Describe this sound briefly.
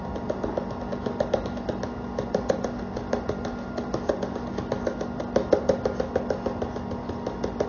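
Borax being shaken out of a cardboard box onto a tacked-out squirrel tail.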